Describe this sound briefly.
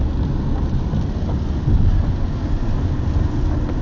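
Car cabin noise at motorway speed.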